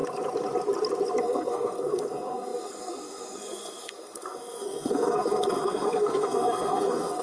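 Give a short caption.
Scuba diver's breathing underwater.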